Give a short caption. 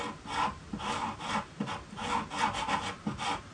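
Quick strokes of a drawing tool scratching and rubbing across paper, in short runs with brief pauses, as an ink sketch is worked over.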